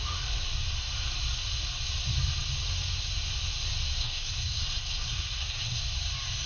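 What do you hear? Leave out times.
Steady hiss over a low rumble from a robotic car-body paint booth: the spray robots' atomizers and the booth's air system running continuously.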